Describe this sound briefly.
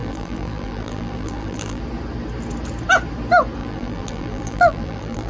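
A macaw giving short, honking calls that each drop in pitch.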